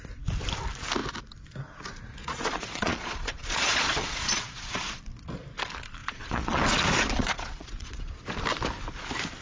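Plastic bags and paper rustling and crinkling while discarded items are pulled about in a junk pile, with scattered light knocks and clatters; the crinkling is loudest about three and a half seconds in and again around six and a half seconds in.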